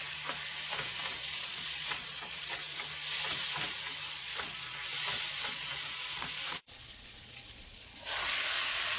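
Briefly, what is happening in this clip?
Food frying in oil in a nonstick pan, a steady sizzle as it is stirred with a spatula.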